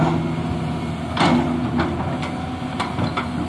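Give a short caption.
Hyundai 225 LC crawler excavator's diesel engine running steadily under working load while it digs.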